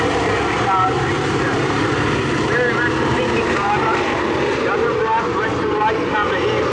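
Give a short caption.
Super sedan V8 engines racing on a dirt oval, the pack revving up and down as the cars pass and power through the turns.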